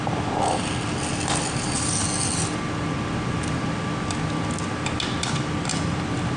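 Handling sounds: a short rustling scrape with a sharp click as the metal drink can is lifted off the induction coil's pad. Then several light clicks and rattles as the battery cells and their wires are picked up, over a steady low hum.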